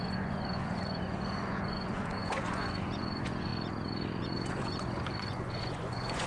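An insect chirping in a steady, even pulse about two or three times a second, over a low steady hum; one sharp click about two and a half seconds in.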